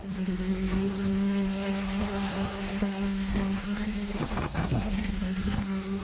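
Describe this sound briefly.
Multirotor drone's electric motors and propellers, heard from its onboard camera, giving a steady droning hum that shifts slightly in pitch as the throttle changes during a slow, low descent. A few brief crackles of wind buffet the microphone.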